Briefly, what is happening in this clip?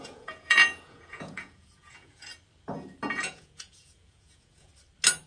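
Steel plow parts clinking and clanking as a new replacement share piece is handled and set against the Kverneland plow body.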